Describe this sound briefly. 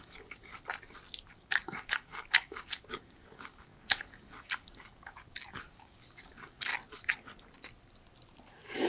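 Close-miked chewing of raw beef bibim noodles with crisp pear slices and laver: wet, clicky mouth sounds and crunching bites.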